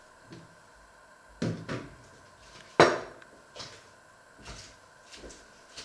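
A tablet in a hard white case being set down on a stove top: two dull knocks, then about a second later one sharp, loud clack with a short ring, followed by a few faint small knocks.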